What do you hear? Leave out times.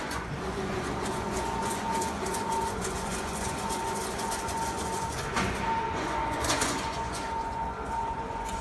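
Automatic single-wire chain link fence machine running.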